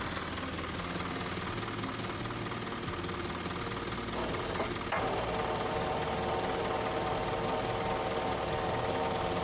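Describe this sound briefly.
Isuzu Elf truck's engine idling steadily.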